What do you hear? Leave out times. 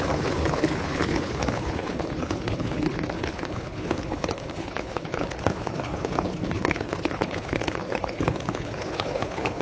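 Heavy rain pouring onto a flat concrete rooftop and splashing into standing water.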